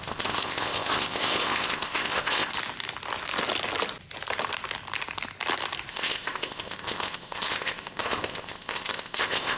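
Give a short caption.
Plastic candy wrappers of Bazooka Rattlerz chewy-candy bags crinkling and rustling as they are handled in disposable plastic gloves, in irregular bursts.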